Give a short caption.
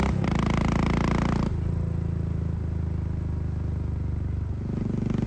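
Royal Enfield Classic 500's single-cylinder engine and exhaust under way, revving up and easing off several times, with stretches of steady running in between.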